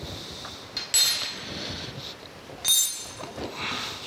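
Two sharp metal clinks, each ringing briefly, about one and three seconds in, with a softer knock after, as steel parts and tools knock against a cast-iron bearing housing while it is assembled.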